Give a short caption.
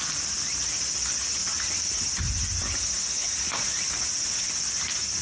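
A chorus of cicadas calling in a steady high-pitched drone. A few soft thumps.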